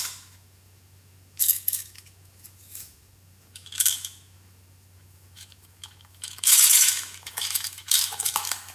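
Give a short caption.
Small plastic containers being handled and plastic beads tipped onto a tray of slime: scattered clicks and rattles.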